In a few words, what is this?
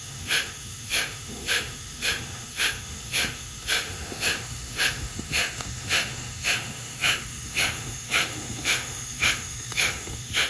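model locomotive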